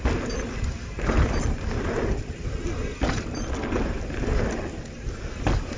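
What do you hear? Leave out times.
Downhill mountain bike ridden fast on a dry, dusty trail: wind rushing over the camera microphone, with tyres on loose dirt and the bike rattling and knocking over rough ground.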